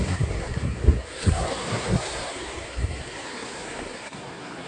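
Small waves washing up onto a sandy shore, with wind buffeting the microphone for the first few seconds before it eases off.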